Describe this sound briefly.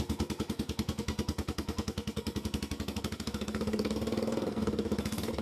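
Suzuki Grass Tracker's single-cylinder four-stroke engine idling steadily through a homemade shotgun-style exhaust built from the modified stock header, a loud, even run of exhaust pulses.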